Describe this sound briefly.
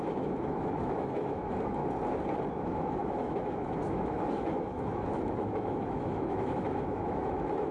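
Running noise of an equipment-renewed E217 series electric train heard aboard motor car MoHa E216-2020, cruising at steady speed. There is a steady rumble and hum of wheels and traction gear on the rails, with a few sharp clicks over rail joints.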